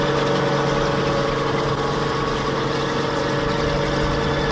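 M113 armored personnel carrier's engine running steadily with a continuous drone as the tracked vehicle drives slowly on concrete. The sound changes abruptly just before the end.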